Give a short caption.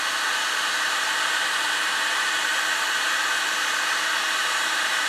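An old paint-stripper heat gun switched on to shrink heat-shrink tubing.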